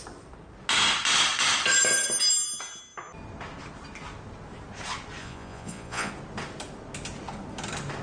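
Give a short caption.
Hand tools and metal suspension parts clanking and clicking while a Volkswagen CC's front strut is being unbolted.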